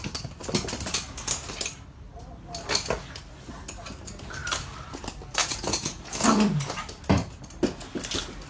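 Toy poodles' claws clicking and tapping on a hard laminate floor as they trot and scrabble about, in irregular quick clusters.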